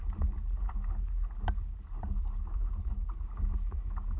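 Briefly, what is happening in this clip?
Water lapping and splashing against a moving fishing kayak's hull, with small irregular slaps throughout, under steady wind rumble on the microphone.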